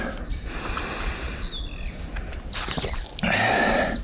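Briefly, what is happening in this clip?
Mountain biker breathing hard while riding, with about five loud breaths in quick succession, over a constant low rumble of the ride.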